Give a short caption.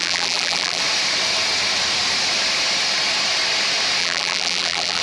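Homemade sawmill bandsaw running with its blade ripping lengthwise through a squared mahogany log: a loud, steady hiss of sawing over the machine's drone, with no break.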